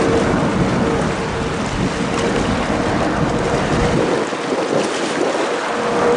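Boeing 777-300ER's GE90 jet engines on final approach, heard from the ground as a steady distant rumble with a faint hum. Wind buffets the microphone.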